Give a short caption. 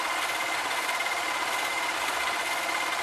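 Milling cutter cutting a slot in a steel block, likely the T-slot: steady machining noise with a constant high whine from the spindle and cutter.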